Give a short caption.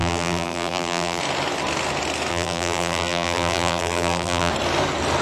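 Monster truck engines running at low speed with a steady deep note.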